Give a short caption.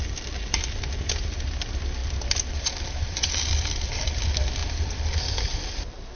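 Wood fire crackling in a wood-fired oven, with food sizzling on foil over a low rumble of the flames.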